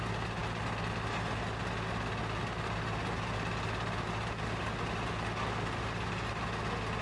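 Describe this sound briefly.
Stone crusher plant machinery running, a steady low hum under a constant mechanical din.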